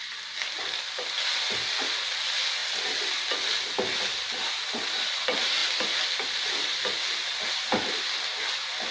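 Chopped onions sizzling steadily in hot oil in a kadai, with a wooden spatula stirring and scraping against the pan in frequent irregular knocks.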